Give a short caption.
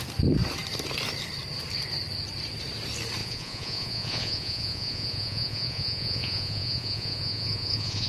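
Insects chirring in a steady high drone, pulsing now and then.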